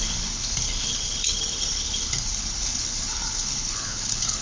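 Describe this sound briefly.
Unniyappam frying in hot coconut oil in an unniyappam pan: a steady sizzle, with a few sharp clicks of a metal spoon and skewer against the pan as the fritters are turned over.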